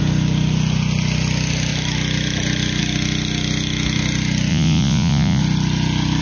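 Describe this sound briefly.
A small engine running steadily at a constant speed, an even drone that holds through the whole stretch.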